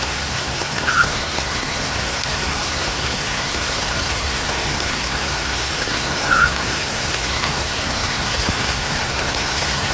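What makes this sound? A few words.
rain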